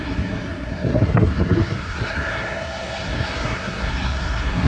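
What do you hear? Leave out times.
Mitsubishi CRJ-900 regional jet's two rear-mounted General Electric CF34 turbofans whining steadily at taxi power, growing louder as the jet rolls closer.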